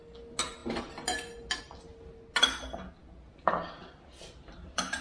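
Spoons and other cutlery clinking against bowls and plates while eating, about eight separate sharp clinks spread irregularly through a few seconds.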